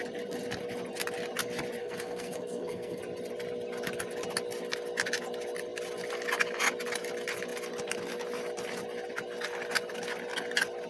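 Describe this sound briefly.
Paperboard 3D puzzle pieces being handled and slotted together.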